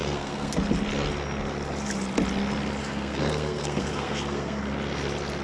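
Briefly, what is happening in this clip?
Canoe paddling on a lake: scattered paddle knocks and water splashes over a steady motor hum that switches back and forth between two pitches.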